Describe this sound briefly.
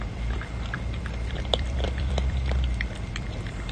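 Stray cat licking and smacking at a squeeze-tube lickable cat treat: a steady run of small, quick, wet clicks.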